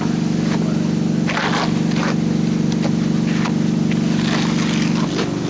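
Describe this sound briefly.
A steady mechanical hum from machinery running on the building site. Over it come a few brief scrapes of a plasterer's float and straightedge drawn across wet base mortar sprayed onto insulation boards, levelling the layer.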